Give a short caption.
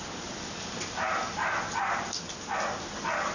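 A dog barking in short twos and threes, about seven barks in all, over a steady hiss of rain.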